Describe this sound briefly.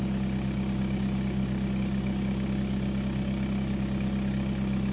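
Small diesel engine converted into an air compressor, running steadily at one constant speed with a strong low hum, powering a vapor blaster.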